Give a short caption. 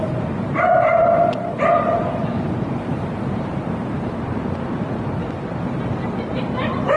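Icelandic sheepdog barking.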